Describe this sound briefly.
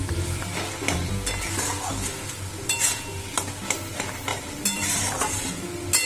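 A metal spatula stirring and scraping soft-cooked bottle gourd and mung dal around a metal wok (kadai), in repeated strokes, over a steady sizzle from the frying food.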